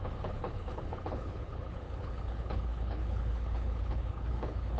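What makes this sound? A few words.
car engine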